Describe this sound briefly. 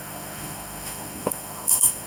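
Computer mouse clicking.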